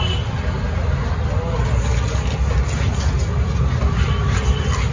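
Busy fish-market background: a steady low rumble with distant voices. A few faint ticks come from a knife working through tuna on a wooden chopping block.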